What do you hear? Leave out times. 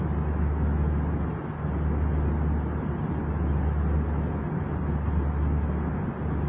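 Airliner cabin noise in flight.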